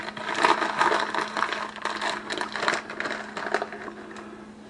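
Plastic pepperoni package crinkling and rustling as it is handled and opened and slices are pulled out, dying away about four seconds in.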